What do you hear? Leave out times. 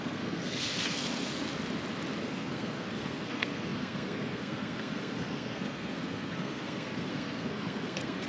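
Steady rushing of a fast-flowing river running high after heavy rain.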